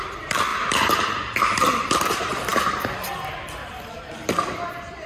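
A pickleball rally: sharp pops of paddles striking a hard plastic ball at irregular intervals, with bounces of the ball on the court. There is a quick run of exchanges, a short lull, then more hits near the end, each echoing slightly in the large hall.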